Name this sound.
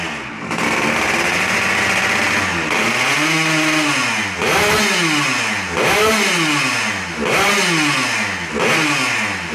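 motorcycle engine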